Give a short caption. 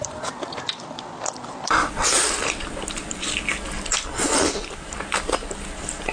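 Close-miked eating sounds: wet biting, chewing and lip smacking on marinated seafood, many short clicks and smacks.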